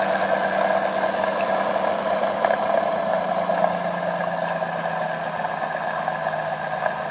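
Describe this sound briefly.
Bedini-style pulse motor with its rotor spinning, giving a steady whirring hum.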